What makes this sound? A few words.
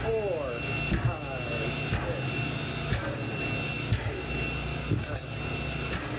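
explosions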